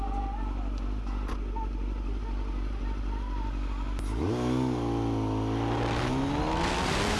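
A Kawasaki ZX-10R's inline-four engine idles with a steady low hum. About four seconds in, the bike pulls away and the engine note rises through the revs, dips at a gear change, then climbs again. Wind noise on the microphone builds near the end as speed picks up.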